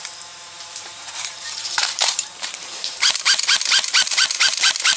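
Airsoft rifle firing rapid single shots, about five sharp cracks a second, starting about three seconds in. A few scattered clicks come a second earlier.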